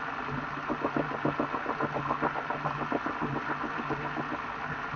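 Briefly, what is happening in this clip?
Elite Direto XR direct-drive trainer running under pedalling, its flywheel and belt drive giving a grinding, knocking noise from the back of the unit.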